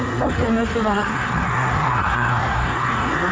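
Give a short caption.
Highway traffic passing close by.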